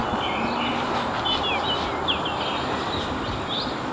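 Small birds chirping and twittering, short quick notes, over a steady outdoor background hiss.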